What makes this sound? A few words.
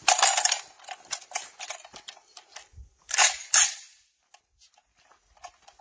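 shotgun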